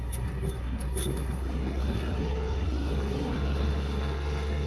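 Outboard motor running steadily as the inflatable boat moves under way, a continuous low drone, with water washing past the hull.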